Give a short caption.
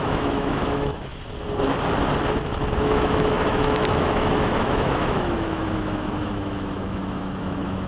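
Small engine of a radio-controlled Zlin model airplane running in flight, heard from a camera on the wing over steady wind rush.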